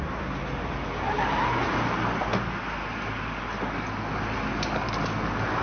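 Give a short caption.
A car's engine idling with a steady low hum. A few sharp clicks and a knock come from the car door being opened.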